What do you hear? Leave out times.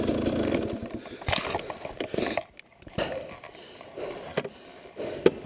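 KTM 300 two-stroke dirt bike engine running steadily.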